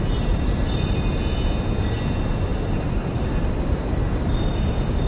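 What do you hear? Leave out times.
Wind chimes tinkling irregularly, many light high-pitched strikes ringing over a steady low rush of noise.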